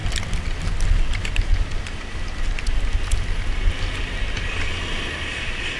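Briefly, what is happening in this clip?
Bicycle riding through snow and slush: a steady low rumble of wind on the microphone under tyre and frame noise with many scattered clicks.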